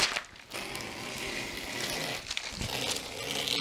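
Scissors cutting through the overhanging edge of a diamond-painting canvas: a sharp snip at the start, then about three seconds of steady crisp rasping as the blades run along the side.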